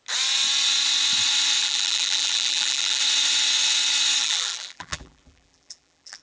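Small electric screwdriver running at a steady whine for about four seconds as it backs out a screw from a nitro engine's pull-start housing, then winding down. A few light clicks follow.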